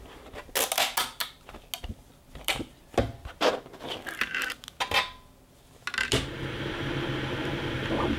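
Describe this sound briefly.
Irregular clicks and clacks of small hard objects being handled and knocked together.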